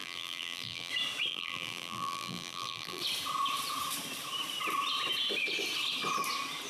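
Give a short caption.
Forest bird chorus: many birds chirping and twittering at once, under an evenly repeated call on one steady note.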